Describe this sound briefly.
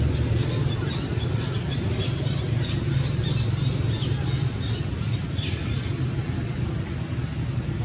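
Steady low rumble of wind on the microphone, with scattered high chirps and a few short falling calls from small birds.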